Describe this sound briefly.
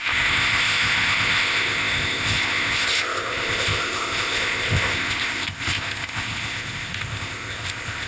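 Snowmobile engine running at speed, its pitch rising and falling as the throttle is opened and eased off several times, with a steady rushing noise underneath.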